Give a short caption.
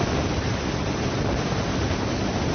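Steady rush of wind and engine noise through the open rear cargo ramp of a military transport aircraft in flight.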